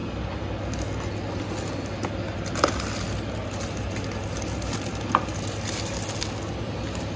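Clear plastic bag rustling and crinkling as a wrapped vinyl figure is handled and lifted out of its box, with two sharper crackles about three seconds in and again about five seconds in.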